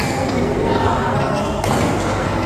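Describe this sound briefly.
Badminton rackets hitting the shuttlecock, as sharp, irregularly spaced strikes throughout, with players' voices in between, echoing in a large sports hall.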